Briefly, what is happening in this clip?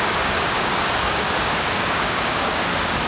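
Steady rain falling in a continuous, even hiss.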